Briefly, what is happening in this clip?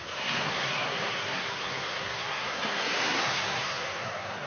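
Ocean surf breaking and washing up a sandy beach.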